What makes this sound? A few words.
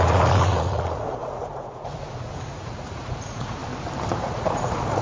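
footsteps, minivan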